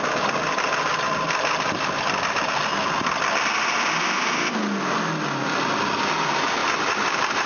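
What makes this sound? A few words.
diesel engine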